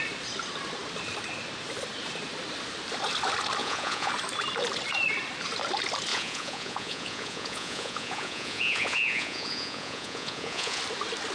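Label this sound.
water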